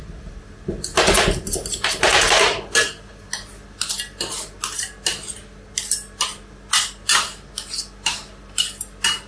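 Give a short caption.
Two metal spatulas chopping and scraping on a steel ice-cream cold plate, cutting banana into the freezing cream.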